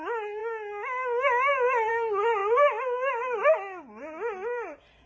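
A dog making a long, wavering howling whine, its pitch sliding up and down in wobbles. It drops lower about four seconds in and stops about five seconds in.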